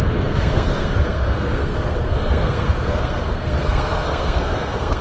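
Wind buffeting the microphone in an uneven low rumble, over small waves lapping and washing up a sandy shore.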